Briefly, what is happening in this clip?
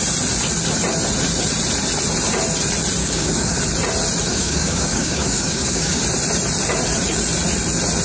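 Chicken skewers sizzling over the lit burners of a gas grill, a steady hiss.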